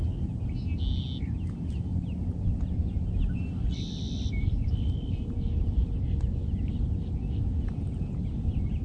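Outdoor ambience under a steady low rumble, with a bird giving three short, high calls: about a second in, about four seconds in, and near the end.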